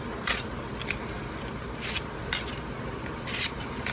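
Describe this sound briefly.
Pokémon trading cards slid one at a time from the back of a freshly opened pack's stack to the front.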